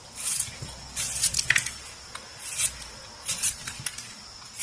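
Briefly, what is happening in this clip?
Whittling knife, a boning knife reworked for carving, slicing shavings from a block of Eastern white pine.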